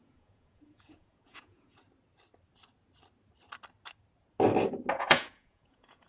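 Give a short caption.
Aluminium flashlight bodies being unscrewed and handled: scattered clicks, taps and short scrapes of metal threads and parts, and pieces set down on a tabletop.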